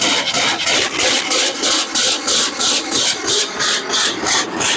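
Hand saw cutting through a wooden board, in fast, even rasping strokes at about four a second.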